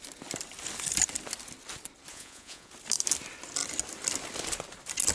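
Footsteps crunching in fresh snow and bare twigs and brush scraping and snapping against clothing while pushing through a thicket, coming in several separate bursts of rustling with sharp clicks.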